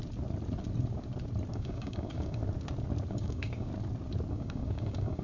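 Fire crackling: sharp snaps and pops, about two a second, over a steady low rumble of burning flames.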